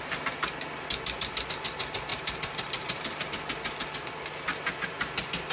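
Quick, repeated soft taps of a fluffy ink duster brush dabbing Distress ink onto card, several taps a second, stopping just before the end.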